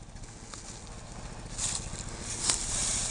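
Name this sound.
hay rustling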